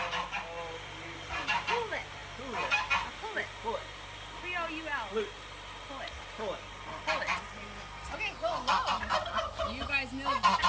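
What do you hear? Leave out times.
A male turkey gobbling in short bursts.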